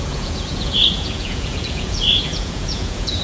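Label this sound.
bird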